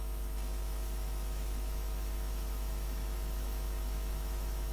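Steady electrical hum with hiss: a low mains-type hum and even background noise from the recording setup, with no other sound.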